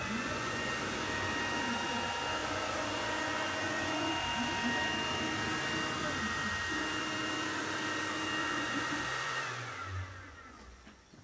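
xTool D1 Pro diode laser engraver tracing a low-power border test: the gantry's stepper motors whine in steady tones that slide up and down in pitch as the head speeds up and slows, over a steady fan hiss. The sound dies away about nine and a half seconds in as the job finishes.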